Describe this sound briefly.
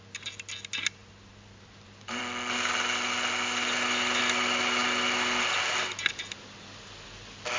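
Power drill spinning a Land Rover 2.25 diesel injector's nozzle pin inside its housing, lapping the stuck seat with toothpaste as grinding paste. The motor runs with a hiss in a few short bursts.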